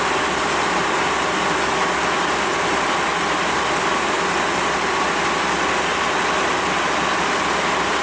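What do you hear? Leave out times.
The ferry's engine running steadily while under way, a constant drone with faint steady tones, mixed with the wash of water churned up in its wake.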